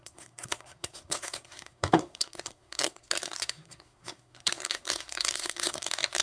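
Foil wrapper of a hockey trading-card pack crinkling in the hands and being torn open: scattered sharp crackles, then a dense stretch of crinkling over the last two seconds or so.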